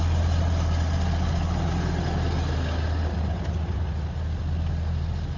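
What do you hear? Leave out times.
Square-body pickup truck's engine running at low speed while the truck tows another vehicle on a strap.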